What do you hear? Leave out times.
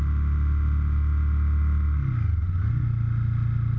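A 2004 Aprilia Futura's 1000 cc V-twin engine running steadily at road speed, heard through a camera mounted on the fuel tank, with road and wind noise.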